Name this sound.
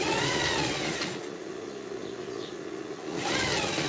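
sewing machine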